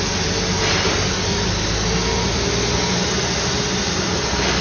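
A standing C11 steam tank locomotive hissing steadily, with a low hum underneath and brief stronger bursts of hiss about a second in and again near the end.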